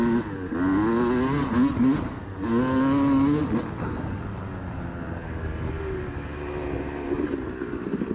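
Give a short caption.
Yamaha YZ250 single-cylinder two-stroke dirt bike engine, fitted with a 13 oz flywheel weight, revving up and falling back again and again under changing throttle.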